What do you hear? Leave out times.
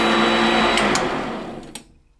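Small variable-speed bench metal lathe running with a steady motor whine, spinning a brass cup while abrasive paper is held against it and sands with a loud hiss.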